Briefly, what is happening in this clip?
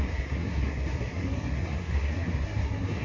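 Steady low rumble of the Sunflower Murasaki ferry's engines and ventilation.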